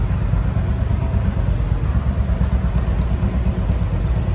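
A steady low rumble with a rapid flutter in it and no distinct events.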